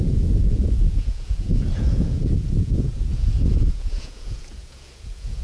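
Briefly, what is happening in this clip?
Wind buffeting the microphone.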